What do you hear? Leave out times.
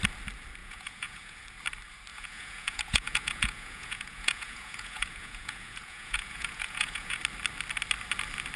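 Snowboard riding through deep powder snow: a steady hiss of the board running through the snow.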